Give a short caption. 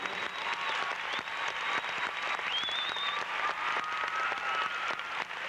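Theatre audience applauding, a steady dense clapping of many hands.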